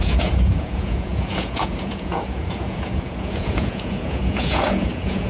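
Firewood being handled: scattered short knocks and scrapes, the loudest about four and a half seconds in, over a steady low rumble.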